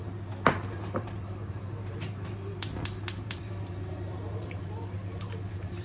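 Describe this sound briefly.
Wooden spatula and bowl working in a non-stick frying pan as leftover stew is tipped in and broken up.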